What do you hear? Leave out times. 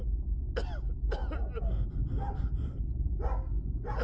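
Repeated short animal yelps and whines, rising and falling in pitch.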